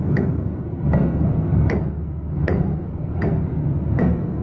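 Small hammer striking through a lead pad to drive a stainless steel seal part onto a centrifugal cargo oil pump's shaft, with six even blows about one every three-quarters of a second. The lead keeps the stainless from being damaged. A steady low hum runs underneath.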